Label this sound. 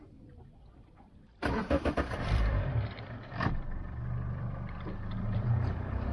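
outboard motor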